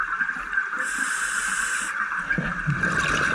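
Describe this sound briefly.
Scuba diver breathing through a regulator underwater.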